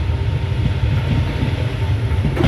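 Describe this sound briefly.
RA2-class diesel multiple unit approaching and passing: its diesel engine rumble builds to a peak as it goes by, with wheels clacking over rail joints and points.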